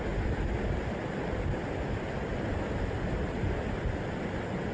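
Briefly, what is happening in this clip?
Shallow river rapids rushing over boulders: a steady, even sound of flowing water.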